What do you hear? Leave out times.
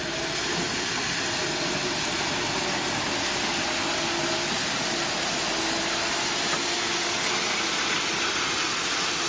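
Ballast regulator working the track.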